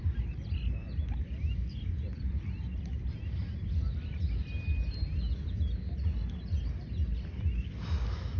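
Outdoor ambience at a lakeshore: irregular wind rumble on the microphone, with faint bird chirps and calls scattered throughout.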